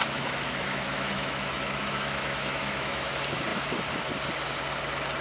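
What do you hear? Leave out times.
Distant Alco S6 switcher locomotive's six-cylinder diesel engine running as it approaches slowly, a steady low drone.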